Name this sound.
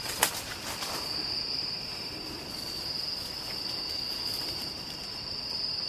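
insects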